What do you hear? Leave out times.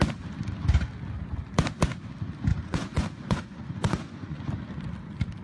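Aerial firework shells bursting overhead in a display: dozens of sharp bangs in quick, irregular succession, sometimes several close together.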